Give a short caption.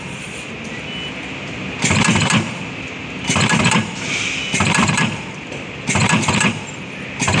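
Automatic battery spot welder welding nickel strips onto cylindrical lithium cells.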